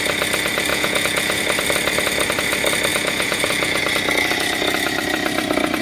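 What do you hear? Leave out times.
1975 Hodaka Dirt Squirt's 100cc single-cylinder two-stroke engine idling steadily.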